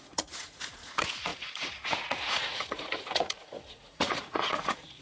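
A boxed glass electric kettle being taken out and handled: several sharp knocks and clicks, the sharpest about a second in and near the end, with rustling between them.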